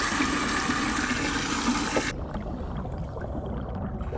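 Water from a hose pouring and splashing into a glass aquarium as it fills. About two seconds in, the sound turns duller and a little quieter.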